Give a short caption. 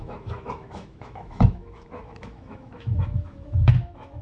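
A large pit bull panting while chewing a solid rubber ball toy, with a run of wet gnawing clicks and knocks of his teeth on the rubber.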